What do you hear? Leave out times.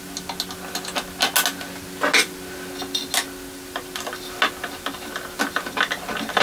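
Scattered light clicks and knocks of small screws and a metal bracket being handled and fitted against the plastic housing of a food mixer.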